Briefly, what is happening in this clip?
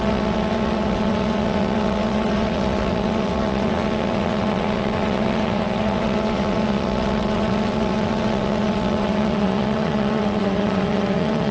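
Drone's electric motors and propellers whining steadily, loud and close.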